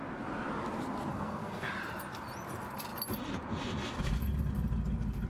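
1970 Corvette's 350 V8 running through its side pipes, heard from inside the cabin, with a few light clicks and rattles. About three and a half seconds in, the low exhaust rumble steps up sharply and stays much louder.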